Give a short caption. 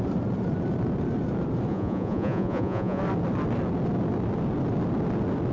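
Police car accelerating hard at highway speed, heard from inside the cabin: a steady mix of engine, tyre and wind noise.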